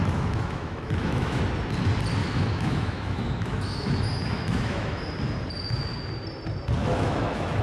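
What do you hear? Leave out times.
Indoor basketball game on a hardwood court: a basketball bouncing, short high squeaks now and then, and players' voices echoing in the hall.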